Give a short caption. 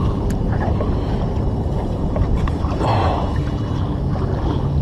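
Small choppy waves lapping against a drifting boat's hull, with wind rumbling on the microphone.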